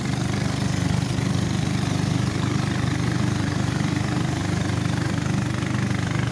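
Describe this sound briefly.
Motorboat engine running steadily as the boat travels upriver, with water rushing and splashing past the hull.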